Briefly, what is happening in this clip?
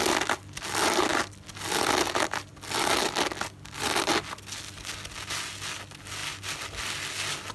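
A soapy natural car sponge being squeezed and kneaded by hand: wet squelching with crackling foam.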